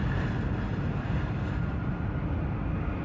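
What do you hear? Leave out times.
Airport ground vehicles driving past close by.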